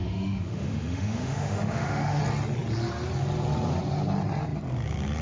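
Engines of several small demolition-derby cars running loudly and revving up and down as they push and ram in the mud, the revs climbing about two seconds in.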